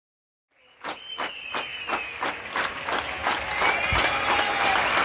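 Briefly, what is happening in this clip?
Audience applause with scattered cheers.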